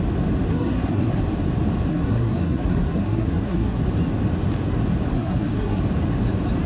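Boeing 757-300 engines at take-off power during the take-off roll, heard inside the passenger cabin as a loud, steady, low roar.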